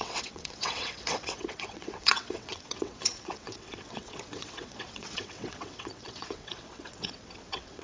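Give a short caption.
A person biting, tearing and chewing a large piece of braised meat close to the microphone: irregular clicks and smacks of mouth sounds, a few louder bites.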